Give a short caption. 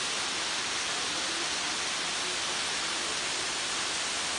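Large waterfall cascading down a broad rock face: a steady, unbroken rush of falling water.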